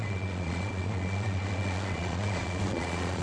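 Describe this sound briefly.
Freight train of autorack cars rolling past at a steady speed: continuous rumble and rattle of steel wheels on the rails, with a thin, steady high whine over it.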